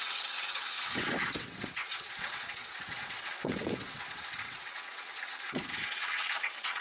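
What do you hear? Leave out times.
A ratchet running bolts in, a long stretch of fast rasping clicks, among sharp metallic clinks and knocks of tools and steel suspension parts.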